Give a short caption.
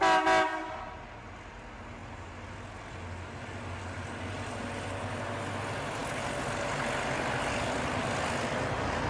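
Southern Shorthaul Railroad's diesel locomotive SSR101 sounds its horn.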